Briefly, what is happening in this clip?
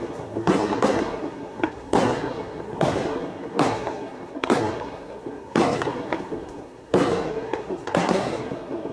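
A fireworks cake firing shot after shot.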